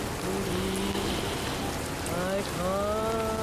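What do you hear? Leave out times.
Steady rain falling and pattering, with a muffled old jazz recording underneath: a crooning voice holding long notes.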